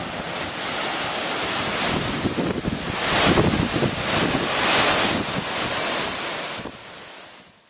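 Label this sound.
wind noise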